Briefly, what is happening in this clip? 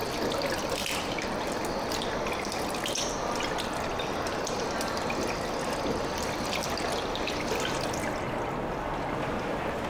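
Water running from a handheld shower sprayer over bare feet and splashing into a ceramic basin, a steady rushing hiss, with a few light clicks now and then.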